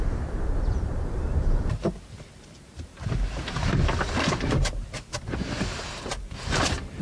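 Low wind rumble on the microphone for about two seconds, then after a short lull a run of knocks, clicks and rattles as gear is moved about inside a van.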